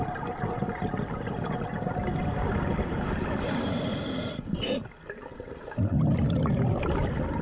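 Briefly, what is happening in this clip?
A diver breathing underwater on an Atomic scuba regulator.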